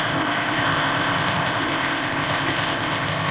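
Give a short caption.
Motorcycle engine running at steady road speed under wind noise.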